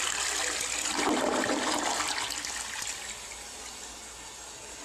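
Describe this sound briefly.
Crane toilet flushing.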